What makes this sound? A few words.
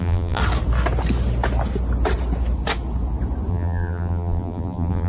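footsteps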